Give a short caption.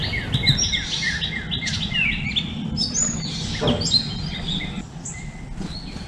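Songbirds singing and calling, several at once.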